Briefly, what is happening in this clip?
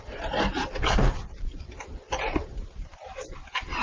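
A cardboard shipping box being opened by hand: irregular scraping, rubbing and rustling of cardboard and packing.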